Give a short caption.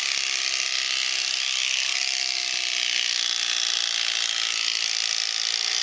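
Electric shearing handpiece running steadily as it cuts through alpaca fleece, its cutter clattering across the comb.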